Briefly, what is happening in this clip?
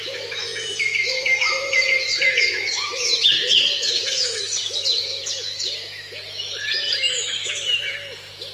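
Several songbirds singing at once, with overlapping high chirps and fast trills throughout.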